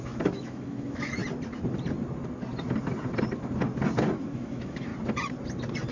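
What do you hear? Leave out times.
Hydraulic excavator running: a steady engine drone with frequent knocks and clanks and a few short squeaks.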